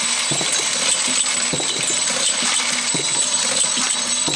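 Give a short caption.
Camdex 2300 Series pull-and-put ammunition machine running: its row of spring-loaded rams cycles rhythmically over brass cartridge cases, a steady mechanical clatter with metallic clinking of brass.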